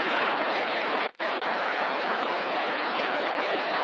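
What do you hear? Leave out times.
Steady rushing of water, an even hiss without separate wave breaks or other distinct sounds.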